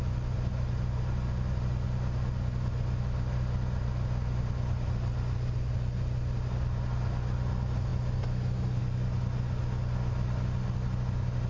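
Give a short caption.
Piper PA-28 Warrior III's four-cylinder Lycoming engine and propeller droning steadily, heard inside the cockpit, at approach power on final approach.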